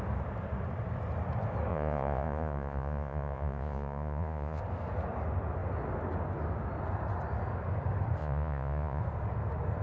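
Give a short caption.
Airliner jet engines heard as a steady low rumble with a broad roar above it, with no clear rise or fall.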